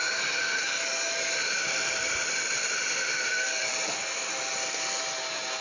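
Small Larva-character mini desk vacuum cleaner running: a steady high-pitched motor whine over a hiss. One of its tones fades out a little past halfway.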